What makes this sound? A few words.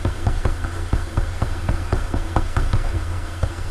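computer clicks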